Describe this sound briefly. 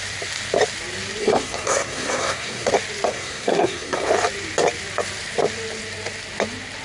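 Metal slotted spatula scraping and knocking against a steel kadai as onions and green chillies fry in oil, over a steady sizzle.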